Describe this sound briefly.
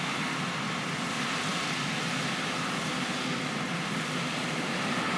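A Case IH 6130 Axial-Flow combine running while harvesting soybeans: a steady engine and machine drone that grows louder as the combine approaches.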